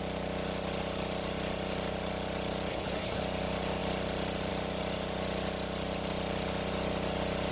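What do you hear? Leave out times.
Small engine of a water pump running steadily, sucking water out of a lake.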